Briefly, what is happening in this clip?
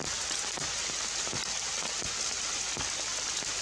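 Steady rain falling on forest foliage: an even hiss with many sharp drop taps.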